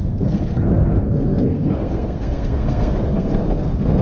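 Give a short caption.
Wind buffeting a rider-mounted action camera's microphone on a fast downhill mountain-bike run, with the bike rattling and the tyres rumbling over the trail.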